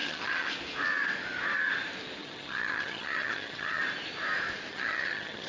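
A bird calling over and over: a series of about nine short calls, nearly two a second.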